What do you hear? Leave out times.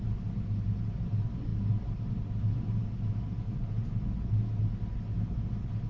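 A steady low rumble with a faint hum, unchanging throughout.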